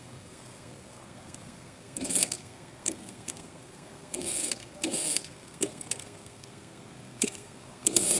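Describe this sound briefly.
Mostly quiet, with short scattered rustles and clicks.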